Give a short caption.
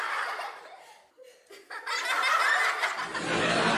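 Studio audience laughter in three swells that die down in between.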